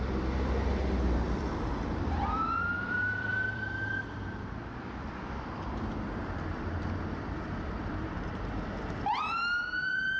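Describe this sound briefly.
Fire engine siren: a short rising wail.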